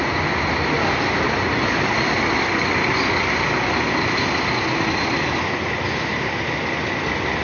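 Diesel intercity coach passing at close range and pulling away, its engine running steadily with a constant high-pitched whine over the rumble.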